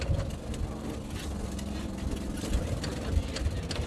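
The mini truck's engine runs under load as it pulls up a steep hill, a steady low rumble; the engine has an exhaust leak. Scattered clicks and rattles from the truck bouncing over rough ground run through it.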